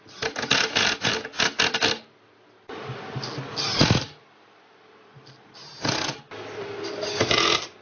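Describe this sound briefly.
Cordless Makita 18V impact driver driving screws into wooden cabinet panels.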